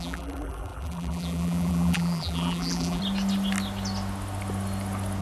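Small birds chirping and trilling over a steady low hum, with one sharp click a little over one and a half seconds in.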